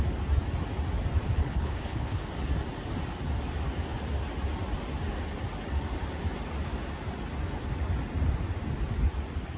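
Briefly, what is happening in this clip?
Small waves breaking and washing up around a beached boat in shallow water. A steady rushing of surf with a fluctuating low rumble beneath it.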